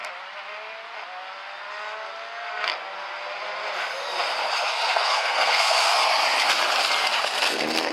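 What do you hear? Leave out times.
Ford Fiesta rally car approaching at speed, its engine note climbing in pitch again and again through the gears.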